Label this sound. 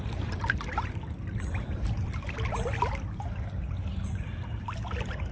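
water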